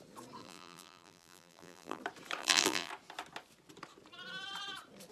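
Zwartbles lambs bleating, with a loud harsh call about halfway through and one clear, quavering bleat near the end.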